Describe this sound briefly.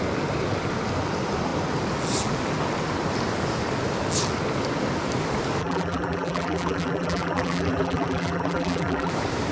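Shallow, rocky mountain creek rushing steadily over riffles.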